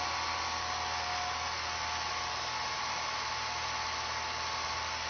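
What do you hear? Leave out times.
Film projector running: a steady motor whir with a low hum and a couple of faint steady tones, unchanging throughout.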